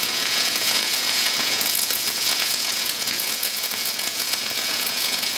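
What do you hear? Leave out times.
Stick-welding arc from a Vevor MIG 130 three-in-one welder running at about 90 amps.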